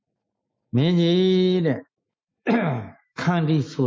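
A man's voice preaching in Burmese: after a short pause, one long intoned syllable held for about a second, then ordinary speech resumes.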